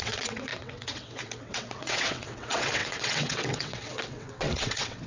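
A strip of small sealed plastic bags of diamond-painting drills crinkling and rustling as it is handled, in irregular crackles.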